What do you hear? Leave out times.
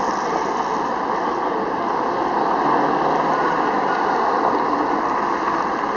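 Steady city traffic noise: a continuous wash of passing cars with no single vehicle standing out.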